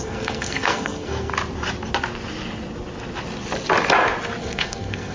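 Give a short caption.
Paper pages of a picture book being handled and turned: a few short rustles and soft taps.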